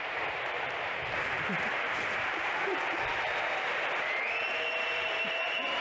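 Audience applauding at the end of a talk, the clapping growing louder about a second in.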